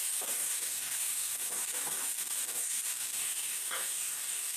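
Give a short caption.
Coriander leaves, mint and grated coconut sizzling in hot oil in a steel kadai, steady throughout.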